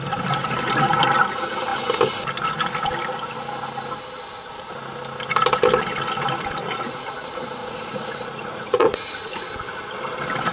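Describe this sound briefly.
Underwater, a hammer taps a nail into reef rock: about a dozen sharp strikes in quick succession, with a few single taps later. Scuba regulators hiss and exhaled bubbles gurgle in recurring swells throughout.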